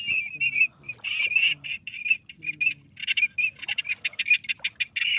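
Duck calls: a rapid chatter of short, high, repeated notes that keeps going and grows busier and denser from about two and a half seconds in.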